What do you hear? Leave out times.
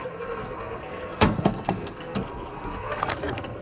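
Electric motor of a 1/10-scale RC crawler whining, its pitch rising and falling as the throttle changes, over a steady bed of water sound.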